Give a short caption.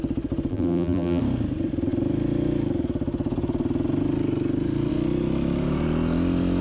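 Yamaha WR250F four-stroke single-cylinder dirt bike engine running close by, its pitch rising and falling several times as the throttle is opened and eased off.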